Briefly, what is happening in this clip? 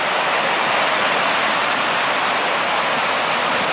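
Ocean surf breaking on a beach: a steady, even rushing wash of waves.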